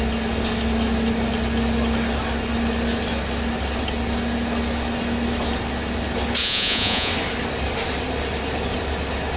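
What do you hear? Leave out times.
Kanto Railway KiHa 005 diesel railcar running, its DMH17C straight-eight diesel engine droning under power with the note slowly rising and growing louder.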